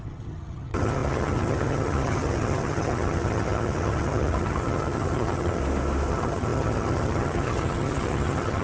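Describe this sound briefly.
Belt-driven peanut thresher running steadily as peanut vines are fed into it, with a deep engine hum under a thin steady whine.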